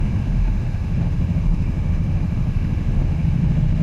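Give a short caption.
Motorcycle riding at a steady cruising speed, recorded from on board: its engine running evenly under wind and road noise.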